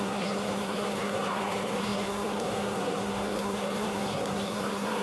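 Steady electrical mains hum and buzz from a powered-up valve amplifier and its power supply, with a few faint clicks.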